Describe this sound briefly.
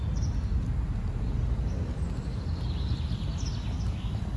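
Outdoor ambience: a steady low rumble with faint bird chirps now and then.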